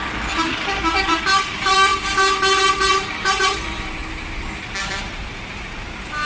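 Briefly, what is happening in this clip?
Lorries in a slow convoy drive past one after another with their diesel engines running. Their air horns sound again and again.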